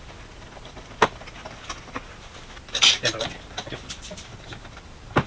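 Three sharp clicks about two seconds apart, the middle one loudest, with faint ticks between: a hand tool working on a stripped screw.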